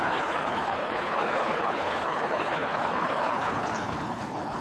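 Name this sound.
diesel locomotive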